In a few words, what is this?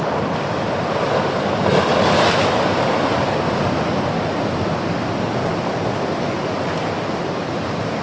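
ocean waves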